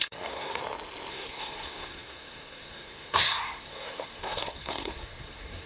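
Close-up eating and drinking mouth sounds: chewing and lip smacking, with one loud slurp about three and a half seconds in as a drink is sipped from a cup.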